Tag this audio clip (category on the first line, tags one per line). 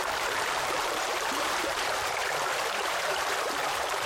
Soundscapes > Nature
liquid
stream
water
flow
flowing
brook